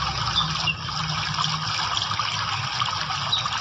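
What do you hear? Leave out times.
A chorus of small birds chirping and singing over a steady background hiss.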